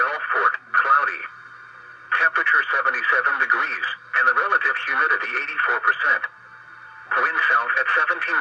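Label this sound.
weather radio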